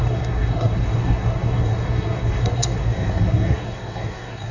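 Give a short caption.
Socket ratchet wrench clicking as it turns a bolt on the thermostat housing of a 1993 Corvette engine.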